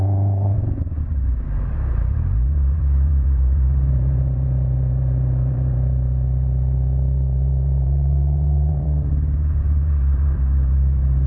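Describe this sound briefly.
2015+ Subaru WRX's turbocharged flat-four through an Invidia catted J-pipe and Agency Power titanium quad-tip cat-back exhaust, heard at the tailpipes while driving.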